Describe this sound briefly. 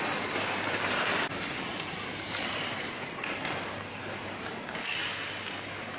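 Ice skate blades scraping and hissing on rink ice in several swells, over a steady low hum.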